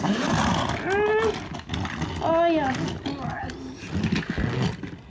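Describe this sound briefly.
Plastic toy trains and track being handled: scattered clicks and knocks.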